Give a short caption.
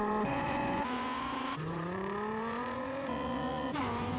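A beatboxer imitating a racing car engine with his voice. The pitch slides up and jumps like gear shifts, again and again.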